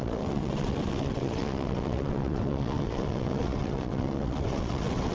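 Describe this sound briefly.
Waves breaking and washing up a sandy shore, with strong wind rumbling on the microphone.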